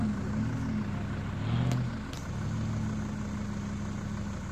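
Off-road 4x4 engine running steadily at low revs while crawling over rock, with two sharp clicks about two seconds in.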